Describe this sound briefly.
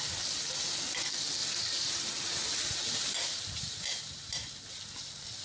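Sliced onions, curry leaves and ginger-garlic paste sizzling in hot oil in a stainless steel pan as they are stirred.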